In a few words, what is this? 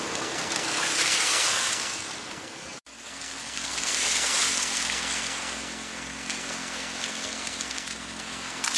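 sea waves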